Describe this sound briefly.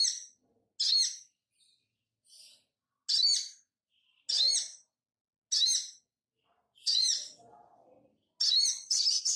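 Caged sogok ontong sunbird singing.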